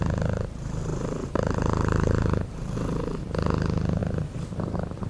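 Domestic cat purring: a steady low rumble that swells and eases in alternating phases, about a second each, with each breath in and out.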